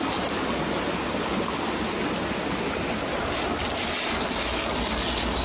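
Steady rushing of a shallow mountain stream over rocks. About halfway through, a brighter and louder hiss joins in.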